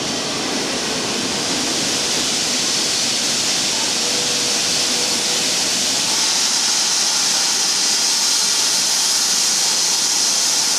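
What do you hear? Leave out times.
GWR Prairie 2-6-2T steam tank locomotive running into a station platform, with a loud, steady hiss of escaping steam.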